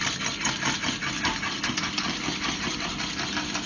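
Wire whisk beating egg yolks and melted butter in a ceramic bowl, in a fast, even rhythm of strokes against the bowl: a béarnaise sauce being emulsified.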